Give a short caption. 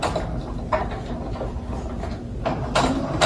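Brother electric sewing machine stitching through cloth: it runs fast and steady.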